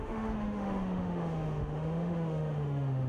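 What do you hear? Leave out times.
Ford Focus RS Mk2's turbocharged 2.5-litre five-cylinder engine, Mountune-tuned to 420 bhp with a full Milltek exhaust, heard from inside the car while it is driven hard on track. The engine note climbs under acceleration and breaks off sharply several times at gear changes. Under braking the pitch falls, with a couple of quick blips on downshifts.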